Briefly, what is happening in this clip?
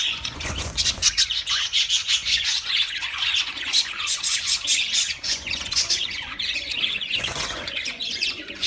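A flock of budgerigars chirping and chattering all together without a break, a dense high twittering.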